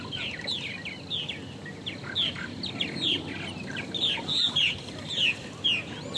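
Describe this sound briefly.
A flock of purple martins calling in flight.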